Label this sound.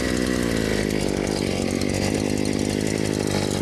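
earth auger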